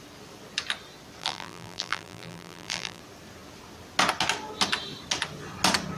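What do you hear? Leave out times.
Computer keyboard keystrokes typing a captcha word: scattered single key presses.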